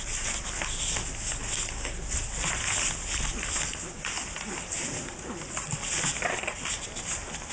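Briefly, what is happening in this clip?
Four-week-old French bulldog puppies play-fighting on newspaper: many short crinkles and rustles of the paper under their paws, with occasional small vocal sounds from the puppies.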